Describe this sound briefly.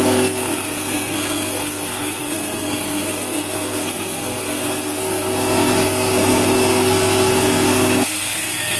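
Belt-driven grinder spindle powered by a 775 DC hobby motor, spinning a thin abrasive cutting disc into a bolt's steel thread.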